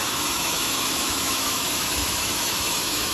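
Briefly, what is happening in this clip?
Large sawmill band saw running through a teak beam, a steady hissing machine noise.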